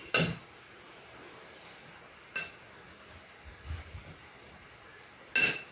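A metal spoon clinking against a plate while stirring chopped mango with spices: three sharp clinks, the loudest near the end, with a few soft knocks in between.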